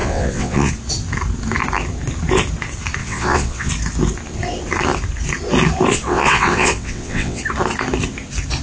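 A cat licking paste from a lickable treat tube held to its mouth: a quick run of small, irregular licking and smacking clicks.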